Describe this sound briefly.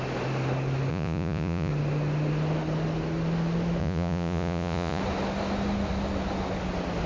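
Toyota Celica Gen 7's 1.8-litre VVT-i four-cylinder engine driven hard up a hill climb course, with wind noise. The engine note rises and falls repeatedly through the gears and bends.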